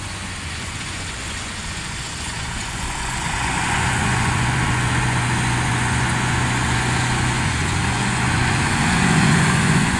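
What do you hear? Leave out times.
Dump truck's engine running at idle.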